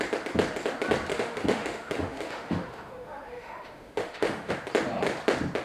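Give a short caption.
Two jump ropes slapping the floor in a fast, dense stream of ticks as two children do speed double-unders. The ticking breaks off briefly several times when a jumper misses and restarts.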